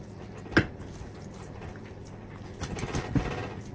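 Kitchen knife cutting up a raw whole chicken on a plastic cutting board. There is a single sharp click a little under a second in, then a short run of knocks and scrapes around three seconds as the blade works through the bird.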